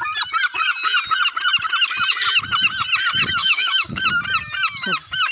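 Herring gulls squabbling over food, calling loudly in a fast run of short, harsh yelping notes, about five a second, with other gulls' calls overlapping. The run stops shortly before the end.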